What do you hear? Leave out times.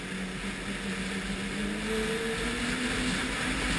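Ski-Doo Renegade 1200 snowmobile's four-stroke three-cylinder engine running at low speed.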